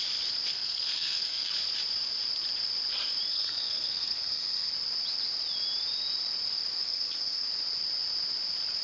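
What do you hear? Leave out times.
Steady high-pitched insect trill.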